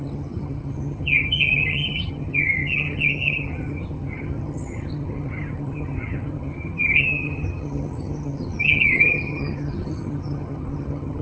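Birds chirping: clusters of short, quick chirps every second or two, loudest about one and a half seconds in and again about eight and a half seconds in, over a low steady background noise.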